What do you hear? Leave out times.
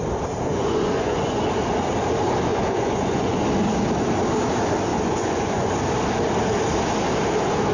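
South Western Railway electric multiple-unit trains (Class 450 and Class 455) running along the platforms: a steady rumble of wheels on rail.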